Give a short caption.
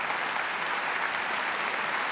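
Audience applauding after a classical piece has ended: dense, steady clapping that eases slightly in loudness later on.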